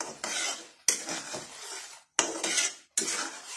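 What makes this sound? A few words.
stirring pan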